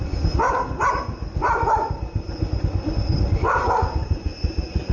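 A dog barking, four short barks spread over a few seconds, over a low rumble.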